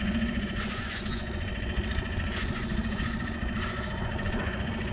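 Small outboard motor on a skiff running steadily at trolling speed, an even hum over a low rumble.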